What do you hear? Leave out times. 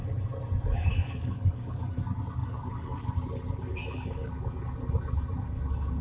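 Truck driving simulator's engine sound: a steady low rumble with a few overtones that hold their pitch, with scattered light clicks and knocks.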